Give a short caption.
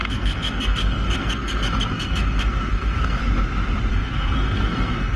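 Motorcycle riding at speed in traffic: steady engine noise and heavy wind rumble on the microphone. Bursts of rapid, even high ticking come and go several times.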